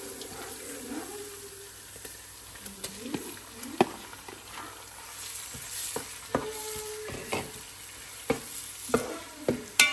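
Wooden spoon stirring onions frying in a pot, with a faint sizzle and repeated knocks of the spoon against the pot. Partway through, blended red pepper goes in, and the knocks come faster and louder near the end.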